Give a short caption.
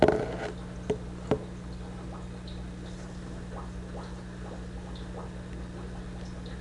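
Steady low electrical hum.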